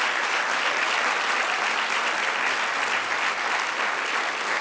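Audience applauding: many people clapping, a steady dense patter that fades slightly near the end.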